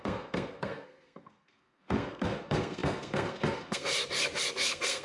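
Wooden mallet striking a chisel that cuts into a hard-wood bowl blank: a run of sharp knocks about four a second, a pause of about a second, then another run. Near the end the strokes turn hissier.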